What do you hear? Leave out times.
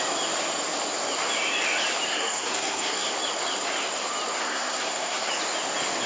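Outdoor ambience: a steady high-pitched insect drone over a constant background noise, with a few short high chirps scattered through it.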